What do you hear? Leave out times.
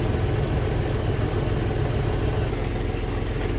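Small tour boat's motor running steadily, heard from on board, with a constant low hum.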